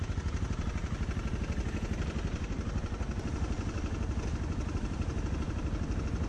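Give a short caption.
Dual-sport motorcycle engine idling steadily with an even pulsing beat, heard close up from the rider's seat.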